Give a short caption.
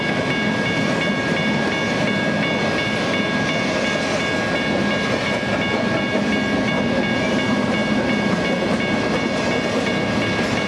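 Empty double-stack well cars of a freight train rolling steadily past, a continuous noise of wheels on rail. Several steady high-pitched tones ring over it throughout.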